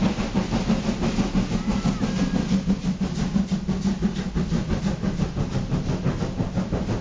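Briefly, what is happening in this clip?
Passenger coaches of a steam-hauled train rolling over a railway bridge, the wheels clattering rhythmically over the rails above a steady rumble.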